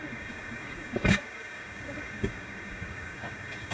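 One loud, sharp click about a second in, then a couple of faint ticks, over a steady faint hiss: the sound of an overloaded WAGO 2273 connector and its test rig ticking as they heat under a current far above the connector's 24 A rating.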